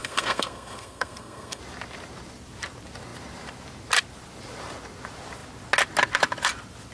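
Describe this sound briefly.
Metallic clicks and clacks of an AKS-74U rifle being handled, its action and magazine worked by hand. They come singly and in short clusters.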